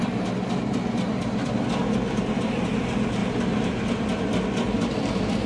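Electric cassava chip slicer with a 350-watt motor running steadily under load, a cassava root being pushed into its spinning blade disc. A rapid, even ticking runs over the motor's hum as the blades cut the root into thin slices.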